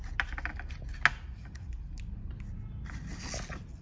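Handling noise: light irregular clicks and taps of fingers gripping and turning a plastic-wrapped 18650 lithium-ion cell against a plastic fan housing, with one sharper click about a second in and a short rustle near the end.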